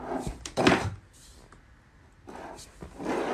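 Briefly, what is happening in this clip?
A cat nosing at a tin can and a plastic bag on a wooden shelf: four short bouts of scraping and rustling, three of them with a sharp knock.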